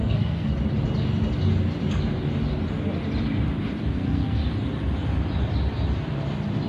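Outdoor ambience: a steady, fluctuating low rumble with a few faint high chirps.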